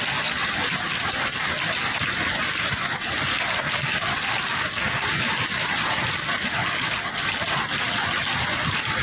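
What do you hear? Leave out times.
Heavy rain falling, a steady hiss of countless drops.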